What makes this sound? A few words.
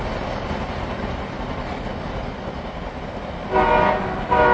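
freight train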